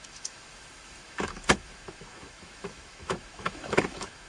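Screws being fitted back into a car's plastic dashboard trim: a scatter of light clicks and knocks, with a sharper knock about one and a half seconds in and another near the end.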